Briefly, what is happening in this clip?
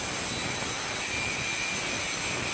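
Angle grinder grinding steel: a steady high whine over a loud gritty hiss that wavers as the disc is pressed on and eased off.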